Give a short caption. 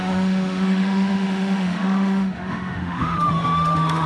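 Speedway sedan engines running hard around a dirt oval, a steady drone from several cars.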